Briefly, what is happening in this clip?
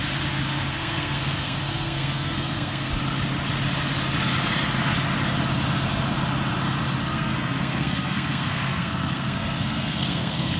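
Claas Jaguar 940 forage harvester chopping maize under load, its engine and cutterhead making a steady drone and whine, mixed with the engine of a tractor pulling a silage trailer alongside.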